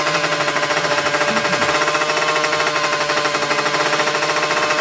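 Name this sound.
motorcycle engine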